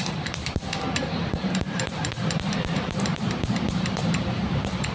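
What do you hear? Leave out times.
Spark plug snapping as a motorcycle CDI and ignition coil fire it, in a spark test of the CDI unit.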